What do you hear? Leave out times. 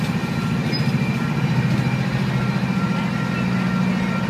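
Union Pacific diesel locomotives moving slowly through a grade crossing.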